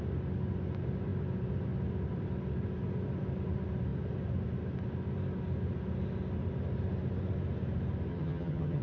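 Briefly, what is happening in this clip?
Steady road noise of a car at highway speed, heard from inside the car: a low rumble of tyres and engine with a constant hum, even throughout.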